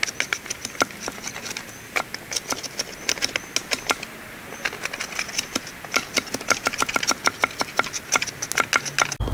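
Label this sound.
campfire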